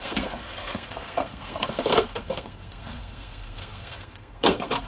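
Rummaging and handling of containers: soft, uneven rustling and light clicks, with a few sharp knocks near the end.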